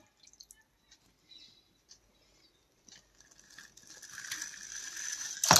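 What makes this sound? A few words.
water splash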